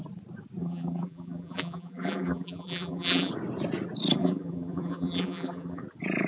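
Domestic cat purring faintly, the purr swelling and fading with each breath about once a second, with a few light rustles of fur and bedding under the petting hand.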